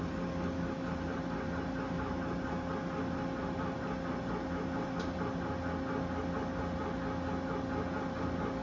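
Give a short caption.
Steady machine hum of a Mitsubishi SC 40CNC gear shaper standing powered up, with a fixed low tone and a higher steady tone.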